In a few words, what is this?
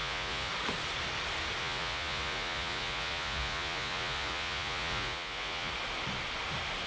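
laptop fan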